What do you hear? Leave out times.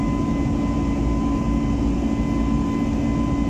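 Jet airliner cabin noise during the climb: the steady drone of the engines and airflow, a low rumble with a constant hum and a fainter high steady tone, unchanging throughout.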